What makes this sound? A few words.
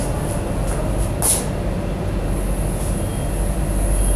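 chalk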